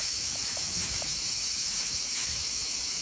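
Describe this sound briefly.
Room tone: a steady high hiss with a faint low rumble underneath, and no distinct event.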